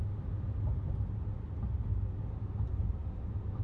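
Chevy 3500 pickup towing a fifth-wheel camper at highway speed, heard inside the cab: a steady low rumble of engine and tyre noise.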